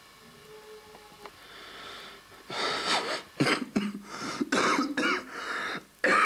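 A man coughing in a fit of about six or seven coughs one after another, starting a little under three seconds in and stopping shortly before the end.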